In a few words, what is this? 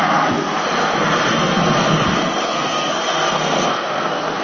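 jet engine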